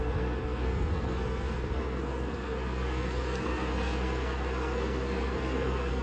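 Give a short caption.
A motor-driven machine running steadily.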